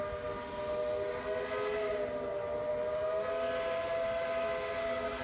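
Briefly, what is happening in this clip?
Steam locomotive's chime whistle blowing one long, loud blast of several notes together as the train pulls away.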